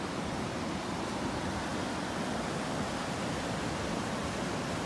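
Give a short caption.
River rapids pouring over rock ledges: a steady rush of whitewater.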